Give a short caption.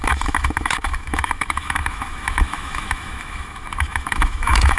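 Mountain bike ridden fast down a leaf-covered dirt trail: a steady rumble of knobbly tyres on the ground with frequent knocks and rattles as the bike and its head- or bar-mounted camera jolt over bumps.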